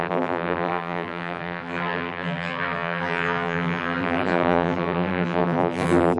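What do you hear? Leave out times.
Engine drone of a pair of small aerobatic airplanes flying a display overhead, steady with slight rises and falls as they climb and turn.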